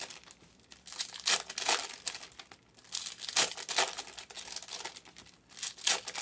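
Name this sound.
card pack wrapper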